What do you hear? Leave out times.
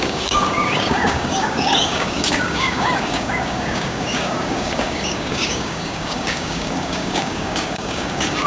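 Small birds chirping.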